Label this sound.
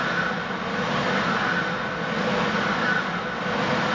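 paddle ergometer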